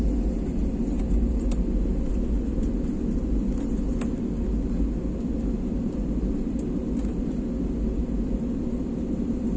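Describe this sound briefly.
Jet airliner's engines and cabin heard from inside while it taxis on the runway: a steady low rumble with a constant hum.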